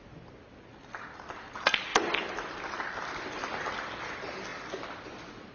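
Snooker balls clicking sharply against each other a few times about two seconds in, then audience applause that swells and fades away over the next few seconds.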